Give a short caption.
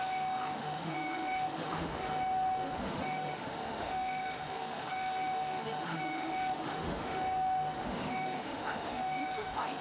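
Industrial machinery noise.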